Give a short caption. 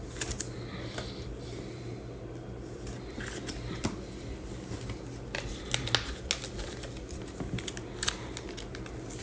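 Trading-card packs and cards being handled.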